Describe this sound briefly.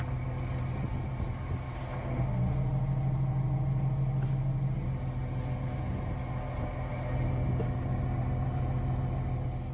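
Fishing boat's engine running steadily with a loud low hum that swells and eases a few times, with a few light clicks over it.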